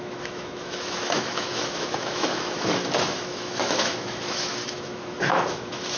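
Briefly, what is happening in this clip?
Plastic wrapping crinkling and rustling as it is pulled off a foam floor mat, mixed with several knocks and thumps as the mat is handled and laid down on a wooden board.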